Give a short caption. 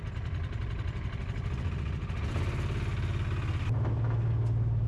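Small utility vehicle's engine running, heard from inside its cab as it drives through snow.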